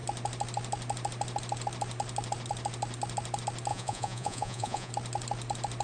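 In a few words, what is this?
computer mouse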